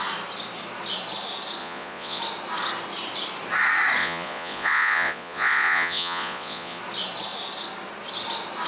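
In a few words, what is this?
birds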